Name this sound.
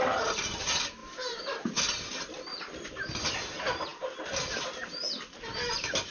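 hoe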